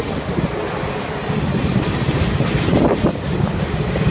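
Caltrain bilevel passenger cars rolling slowly along the platform: a steady low rumble that grows louder toward the end, with a few short sharp sounds near the start and about three seconds in.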